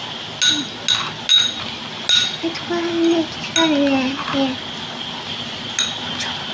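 A metal spoon clinks against a bowl as a thick face-pack paste is stirred. There are about six sharp clinks, a second or so apart, most of them in the first half.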